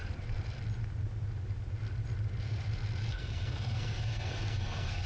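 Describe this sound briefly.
Steady low rush of wind over the microphone of a camera carried in paragliding flight.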